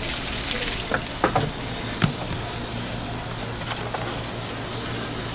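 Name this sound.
running water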